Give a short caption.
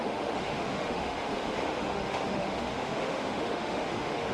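Shallow river running over stones and riffles, a steady rush of flowing water.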